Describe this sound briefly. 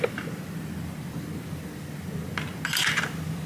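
Light plastic and metal clicks and knocks from a hotel room entrance: a plastic keycard slid into the wall power slot.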